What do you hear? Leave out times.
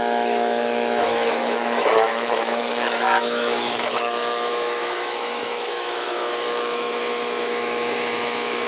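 Forage chopper running steadily while whole corn plants are fed into it and shredded into rolão horse feed.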